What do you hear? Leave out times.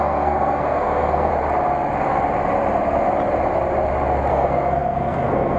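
GAZ-66 truck's engine running under load as the truck crawls through forest mud.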